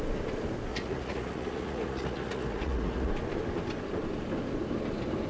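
Train of loaded narrow-gauge sugar cane bins rolling past: a steady low rumble of wheels on rail, with scattered short high clicks and a heavier bump about two and a half seconds in.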